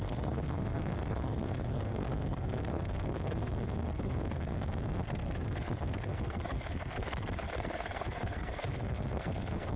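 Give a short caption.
Helicopter noise heard from on board: a steady low rumble of engine and rotor, with a thin high whine that comes and goes.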